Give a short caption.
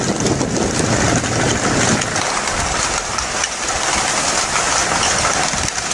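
Tracked snowcat's engine running as it drives through deep snow.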